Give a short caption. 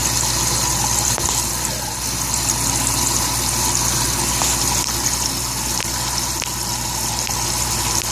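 Water running steadily in an aquaponics system, heard as a hissing trickle over a low steady hum, with several short sharp ticks scattered through it.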